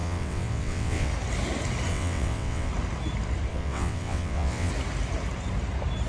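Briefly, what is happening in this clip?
Wind buffeting the phone's microphone over a steady rush of river water at the bank.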